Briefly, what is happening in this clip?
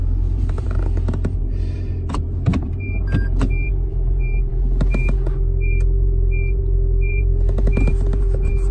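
Steady low hum inside a car's cabin.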